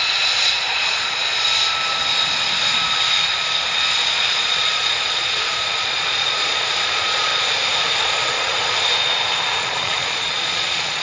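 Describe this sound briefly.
F-35B Lightning II's single F135 turbofan running: a steady jet rush with several high whining tones.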